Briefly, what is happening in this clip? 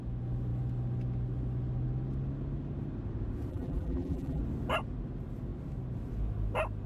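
Steady low road and engine rumble inside a moving car.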